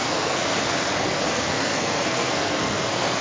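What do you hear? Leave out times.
Dhuandhar Falls, a large waterfall on the Narmada River, pouring over rock in full, forceful flow: a loud, steady rush of water.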